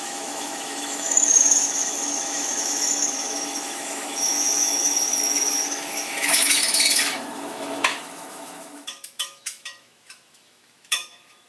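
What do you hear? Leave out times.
Drill press running, its twist drill boring through a stack of clamped 6061 aluminum parts, with a high-pitched squeal from the bit as it cuts.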